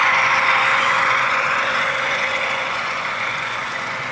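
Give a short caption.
HO scale model train running past on the layout, its wheels rolling on the rails.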